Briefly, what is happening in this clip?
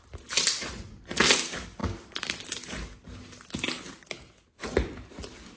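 Hands squeezing, folding and poking a large glossy slime, giving irregular wet squelches and clusters of crackling pops as trapped air is pressed out.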